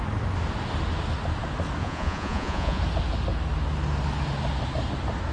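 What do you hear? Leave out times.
Traffic on wet streets: cars passing with tyres hissing on the wet road over a steady low rumble.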